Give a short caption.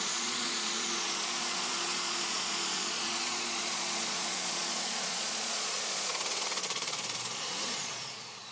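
John Deere Pro Stock pulling tractor's turbocharged diesel engine under full load on a pull.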